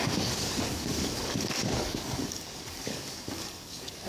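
Scattered footsteps, knocks and shuffling of a congregation moving about in a church, irregular and fading toward the end.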